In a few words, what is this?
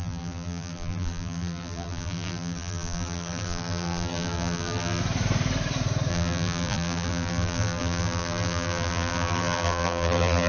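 motor vehicle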